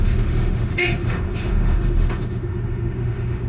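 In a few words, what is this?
elevator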